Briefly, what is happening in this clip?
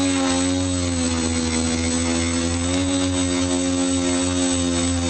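Electric motors and propellers of a small FPV model aircraft running at a near-steady pitch, heard from its onboard camera, with wind buffeting the microphone.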